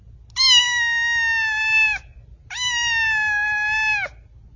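Kitten meowing: two long, drawn-out meows of about a second and a half each at a steady high pitch. A third begins right at the end.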